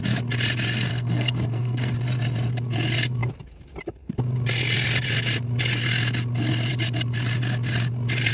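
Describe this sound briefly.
Nova 3000 wood lathe running with a steady low hum while a half-inch bowl gouge scrapes and cuts the spinning acacia bowl's bottom, taking off the tenon, with many small ticks from the cut.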